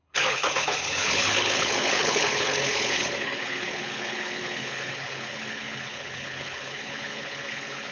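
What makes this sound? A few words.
car engine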